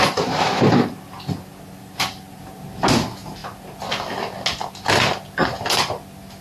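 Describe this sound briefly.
Scattered knocks, clatters and rustles of someone rummaging in a fridge: items moved on the shelves, the fridge door closing and a plastic cheese packet handled. A faint steady hum runs underneath.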